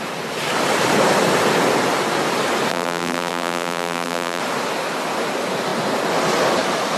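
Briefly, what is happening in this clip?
Sea waves crashing into a sea cave.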